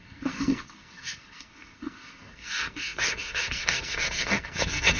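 Crivit folding knife's blade sawing through thick natural-fibre rope: faint at first, then quick, repeated rasping strokes from about halfway through as the fibres are cut. The blade is not very sharp and cuts the rope only with some effort.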